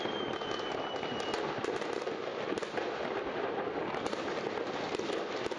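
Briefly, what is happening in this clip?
Dense, continuous crackling and popping of many fireworks and firecrackers going off all over the surrounding town at once, merging into one unbroken din.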